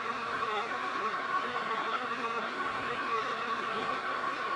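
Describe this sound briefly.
Lodge & Shipley Model X metal lathe running with a steady whine while it takes a light spring cut on a bolt's threads.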